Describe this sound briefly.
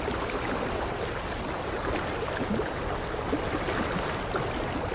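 Shallow forest stream running over rocks and boulders: a faint, steady rush of water with gentle swells.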